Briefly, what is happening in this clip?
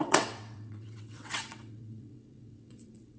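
Small toy-kit parts being handled and unpacked from a cardboard box.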